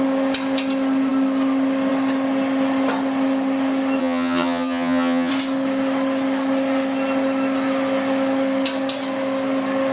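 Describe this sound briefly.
Noodle-making machine running, its rollers and cutter turning out noodle strands with a steady motor hum.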